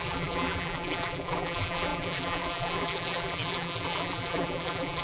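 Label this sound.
scrub brush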